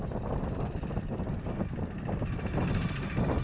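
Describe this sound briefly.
Loud, uneven low rumbling outdoor noise.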